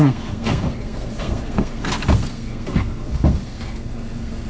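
On-deck sounds of a small fishing boat: scattered knocks and taps of gear against the hull over a steady low hum and wind rumble on the microphone, with a brief vocal exclamation right at the start.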